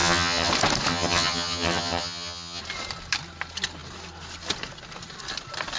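A car crashing through roadside bushes and small trees, heard from inside the cabin: loud scraping and crackling of branches against the body and windshield that fades over about two and a half seconds, then scattered clicks and rattles of debris settling.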